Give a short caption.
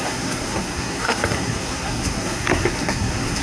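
Wind buffeting the microphone over open shallow water.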